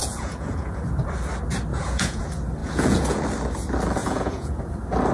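Handling noises as a person walks over and sits down in a leather armchair with a booklet and papers: scattered clicks and rustles, a sharp click about two seconds in and louder rustling bursts later.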